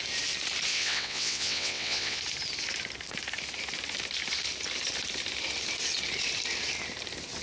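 Pram wheels rolling over a dirt-and-grit path, a steady crackling and crunching made up of many small clicks, with one sharp click about three seconds in.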